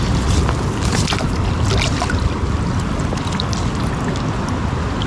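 Steady rushing of a high, fast-flowing river mixed with wind on the microphone, with a few scattered small clicks and ticks over it.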